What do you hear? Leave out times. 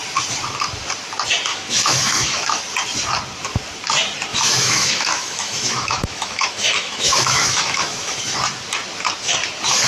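Automatic packaging line, a filling and sealing machine, running: a steady mechanical clatter of clicks and knocks.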